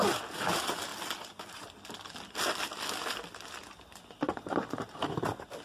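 Clear plastic packaging bags crinkling and rustling as wrapped toy pieces are handled, in scattered bursts that are busiest around the middle. It opens with the tail of a high, rising vocal cry.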